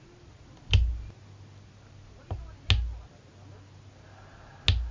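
Diamond-painting drill pen pressing square drills onto the sticky canvas: a sharp tap with a dull thud under it, four times, one lighter than the rest, roughly every two seconds.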